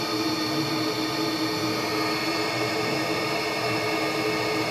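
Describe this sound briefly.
Electric secondary air-injection pump on a GMC Envoy running steadily with a whirring whine, its outlet tube still connected to the air diverter valve. The technician reads the pump's struggling in this state as a sign that the diverter solenoid is not opening (trouble code P0410).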